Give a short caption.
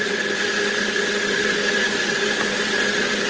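Countertop blender motor running at a steady high speed, blending a thick orange-peel mixture.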